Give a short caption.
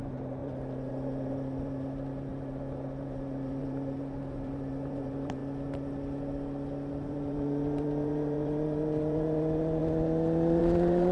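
Suzuki GSR750 inline-four engine under way.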